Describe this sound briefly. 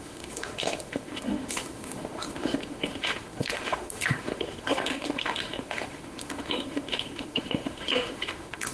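Close-miked eating of a soft, syrup-soaked dessert ball: a bite.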